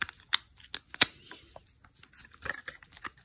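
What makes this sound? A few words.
plastic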